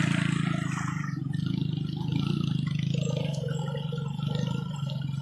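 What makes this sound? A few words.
truck engine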